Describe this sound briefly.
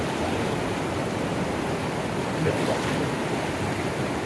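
Steady, even rush of a river running high in flood.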